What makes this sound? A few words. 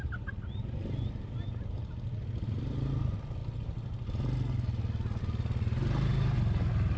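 ATV engine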